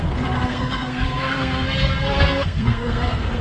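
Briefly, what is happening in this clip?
Rally car engine revving hard as the car is driven flat out across a loose dirt field, pitch climbing.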